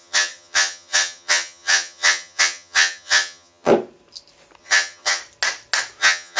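Quick, regular taps of a screwdriver handle on the end of a 23cc engine's crankshaft, about three a second, knocking the stuck crank out of its crankcase half. One harder, deeper knock about four seconds in, a short pause, then the tapping picks up again.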